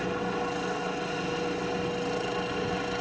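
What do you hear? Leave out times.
Air rescue helicopter passing low overhead just after takeoff: steady rotor and turbine sound, loudest as it goes over.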